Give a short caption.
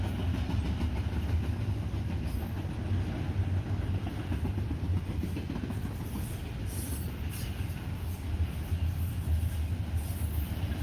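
Union Pacific double-stack intermodal train's container-laden well cars rolling past: a steady low rumble of steel wheels on rail, with scattered short clicks throughout.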